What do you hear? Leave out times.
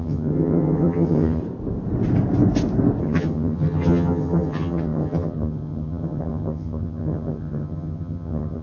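Thunder rumbling in rolling waves that swell and fade.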